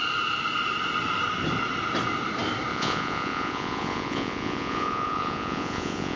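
New York City subway train pulling out and moving away along the track: a steady high whine with a few sharp clicks from the wheels and rails, and a tone rising in pitch about three and a half seconds in as it picks up speed.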